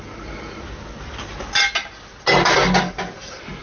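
A metal spoon clinking against ceramic dishes: one sharp clink a little before halfway, then a louder clatter of a few knocks about two and a half seconds in.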